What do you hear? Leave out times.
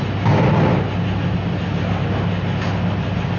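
Assembly shop atmosphere: machinery running with a steady low hum.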